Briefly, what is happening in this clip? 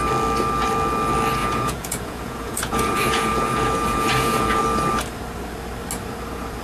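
Computer keyboard keys clicking a dozen or so times.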